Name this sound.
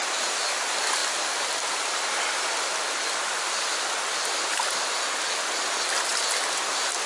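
stream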